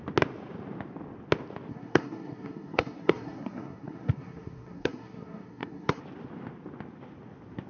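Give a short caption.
Fireworks display: shells bursting in an irregular string of sharp bangs over a continuous rumble.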